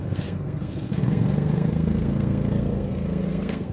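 A motor vehicle engine running close by, getting louder about a second in and holding steady.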